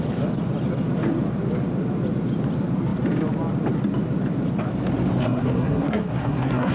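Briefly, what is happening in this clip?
Diesel engine of a tracked armoured vehicle running steadily at idle, a continuous low rumble.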